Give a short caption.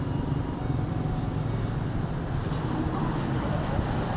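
Steady rumble of road traffic, with a few faint clicks scattered through it.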